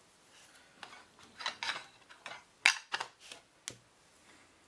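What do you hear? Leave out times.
Scattered light clicks, taps and short rustles of small paper-craft items handled on a tabletop, as an ink blending tool is worked on a small label's edges and put down and the label is lifted.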